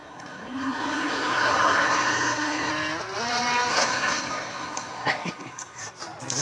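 Radio-controlled speedboat's motor running hard with a steady buzzing tone. The tone climbs in pitch as the boat speeds up, steps higher about two and a half seconds in, then fades as the boat pulls away. A few sharp clicks come near the end.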